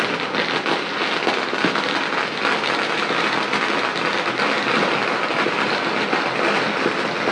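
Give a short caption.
Many firecrackers and fireworks going off at once across the town, merging into a steady, dense crackling din.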